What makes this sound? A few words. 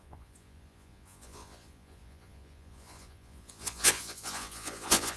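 packaging rustle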